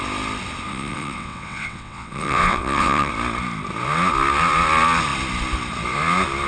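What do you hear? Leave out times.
Honda CRF250R's single-cylinder four-stroke engine, heard on board, revving up and down over and over as the rider twists the throttle on and off through the gears around a motocross track.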